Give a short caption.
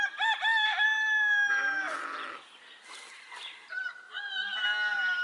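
Roosters crowing, one long crow after another.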